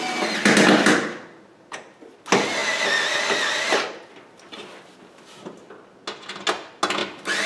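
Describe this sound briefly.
Cordless drill/driver running in several short bursts, driving screws tight into the metal frame of an oven door, its motor whining through each run.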